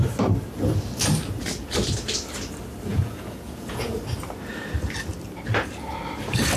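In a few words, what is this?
plastic parts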